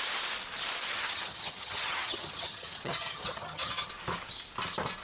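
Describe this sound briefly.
Clear plastic packaging film crinkling and rustling in waves as it is pulled off a boxed gas table.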